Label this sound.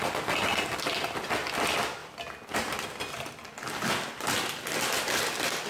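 chip bag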